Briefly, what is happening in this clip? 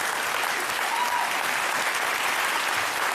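A large studio audience applauding: steady, dense clapping that holds at one level throughout.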